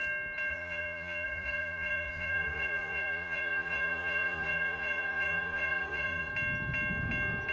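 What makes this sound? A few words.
crossing bell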